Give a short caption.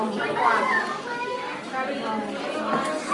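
Overlapping chatter of children and adults, with no single voice clear.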